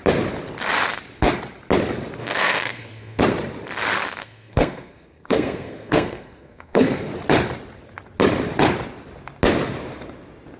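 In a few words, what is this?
firework cake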